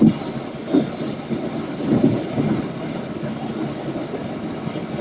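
Car interior noise while driving slowly: a low engine and road rumble with a few soft low thumps, and a short high squeak right at the end.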